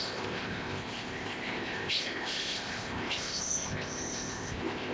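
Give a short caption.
Freight train of flatcars loaded with waste containers rolling past at close range: steady rumble of steel wheels on rail, with repeated clicks over rail joints and intermittent high-pitched wheel squeal.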